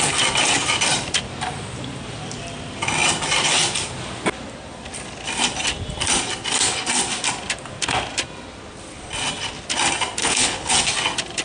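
Rui fish being cut by hand against the upright blade of a bonti: bursts of crisp scraping, crunching cuts, about five spells with quiet pauses between.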